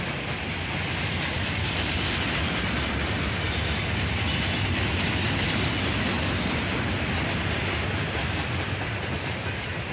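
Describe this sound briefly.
Freight train of tank cars rolling past at speed.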